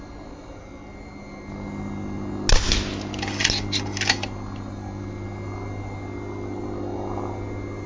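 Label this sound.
air rifle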